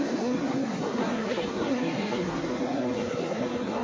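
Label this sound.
train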